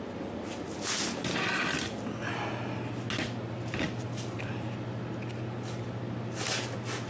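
Rustling and knocks as the camera is picked up and carried, with a sleeve brushing against it. There is a sharp click about three seconds in, over a steady low hum.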